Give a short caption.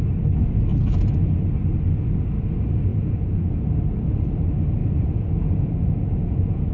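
Steady low rumble of a car in motion on a highway, heard from inside the cabin.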